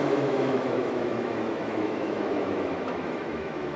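Moscow Metro 81-775 'Moscow-2024' train heard from inside the car as it brakes into a station: the traction drive's whine falls in pitch and the running noise fades as the train slows.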